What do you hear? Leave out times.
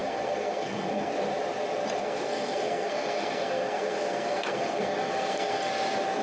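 A steady machine hum and hiss with a faint high whine from the powered-up CNC router, and a few light clicks as a hex key works the spindle-clamp bolts.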